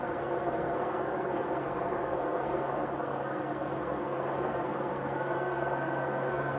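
Parked police car's engine idling with a steady low hum, a thin high whine joining about five seconds in.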